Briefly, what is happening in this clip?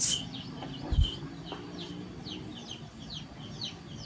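Rapid, high, falling chirps of small birds, repeated many times over the first two-thirds.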